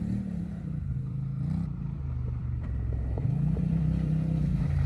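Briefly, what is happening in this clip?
Polaris Sportsman XP 1000 quad ATV engine revving hard again and again as it churns through mud.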